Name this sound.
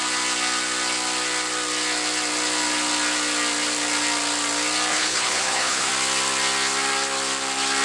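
model aircraft engine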